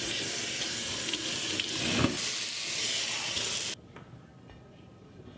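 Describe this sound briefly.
Kitchen faucet running onto an enameled cast iron braiser and lid in a stainless steel sink as they are rinsed, a steady rushing hiss.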